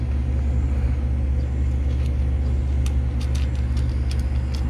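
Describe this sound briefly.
Cat crunching dry kibble from a stainless steel bowl, heard as irregular small crisp clicks, over a steady low hum.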